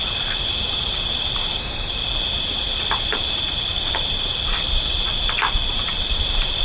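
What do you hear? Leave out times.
Steady chorus of night insects, crickets trilling at several pitches, with a few light clicks of a metal spoon against a plastic food container.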